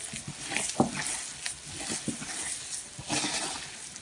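Hands kneading and squeezing a crumbly butter-and-flour dough in a glazed earthenware bowl: faint, irregular soft crunching and squishing, with a few light knocks of hand or dough against the bowl.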